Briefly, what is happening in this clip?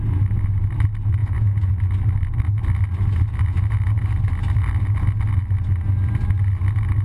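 Rally car driven fast on a gravel road, heard from inside the cabin: a steady low engine drone with tyre and gravel noise.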